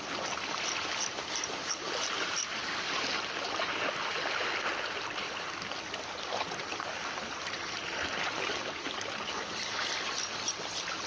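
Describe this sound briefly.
Seawater washing and trickling over the shoreline, a steady wash with many small splashes and drips throughout.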